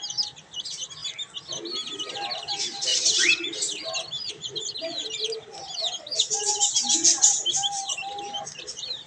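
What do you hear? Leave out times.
Young chicks peeping and cheeping in a continuous, fast high chatter. Lower, drawn-out calls from a hen come in now and then.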